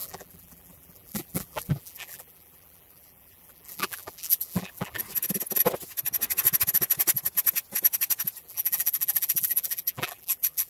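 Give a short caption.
Hands refitting a plastic diesel fuel filter housing into the engine bay: scattered clicks and knocks of plastic parts and hose connectors.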